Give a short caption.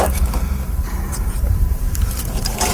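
Dry brushwood being gathered and bundled by hand, with its twigs and branches rustling, crackling and snapping in irregular bursts over a steady low rumble.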